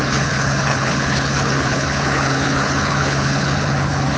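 Snowmobile engine running at a steady speed while under way, with an even, constant rush of noise over it.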